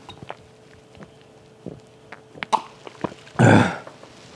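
A man coughs once, hard, about three and a half seconds in, his throat burning from a Carolina Reaper chili chip. Small clicks and taps come before it as the milk glass is handled on the wooden table.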